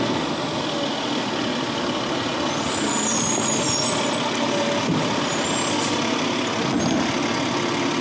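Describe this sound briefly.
Freightliner Condor garbage truck with a Labrie Expert 2000 side-loader body running at idle.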